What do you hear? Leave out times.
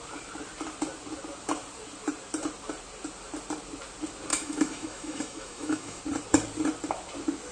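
Stainless-steel electric kettle being handled and screwed back together: a run of small clicks and scrapes of metal and plastic, with a few sharp clicks.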